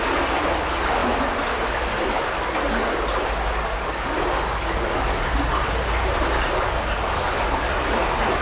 Utena, Lithuania, under the bridge